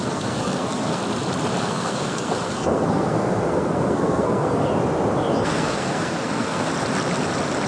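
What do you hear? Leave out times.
Steady rushing of falling and flowing water from a waterfall and creek. The sound changes abruptly in tone and brightness a few times.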